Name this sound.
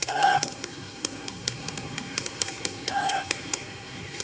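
monkey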